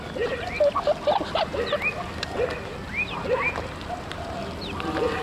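Animal chirps and squeaks: many short, high chirping calls in quick succession, with a few faint clicks.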